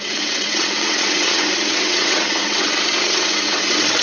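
Industrial lockstitch sewing machine running steadily while sewing a seam through fabric strips, stopping after about four seconds, with a single click just after.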